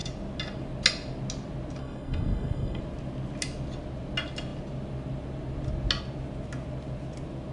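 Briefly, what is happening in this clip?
Screwdriver driving small screws into brass standoffs on a chassis plate: scattered light metallic clicks and ticks, with about six duller knocks as the plate is handled, over a steady low hum.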